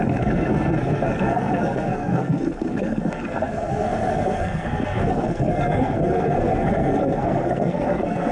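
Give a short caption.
Scuba breathing heard underwater through the regulator.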